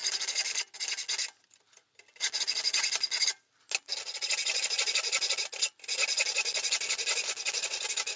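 Hand hacksaw cutting through steel square tubing clamped in a vise: runs of steady rasping back-and-forth strokes, broken by a few short pauses.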